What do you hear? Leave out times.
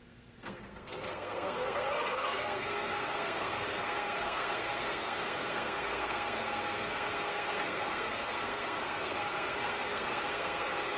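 Harrison 21x60 centre lathe starting up.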